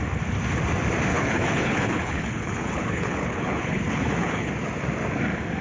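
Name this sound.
ocean waves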